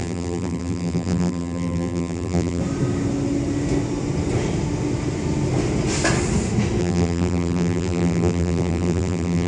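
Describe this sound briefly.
London Underground District line train running between stations, heard from inside the carriage: a steady rumble of wheels on rail with a low tone that rises slowly in pitch, and now and then a sharp click or knock from the track.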